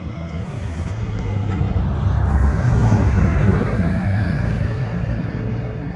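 A car driving past on the road, growing louder to its peak about two and a half seconds in and then fading away.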